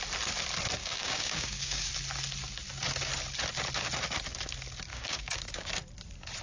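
Crinkling and rustling of a small plastic seasoning packet and a paper fry bag as the seasoning is tipped from the packet into the bag.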